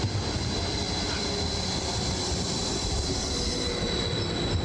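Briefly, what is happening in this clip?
Stadler FLIRT electric multiple unit rolling into the platform and passing close by, a steady loud rumble of wheels on rail.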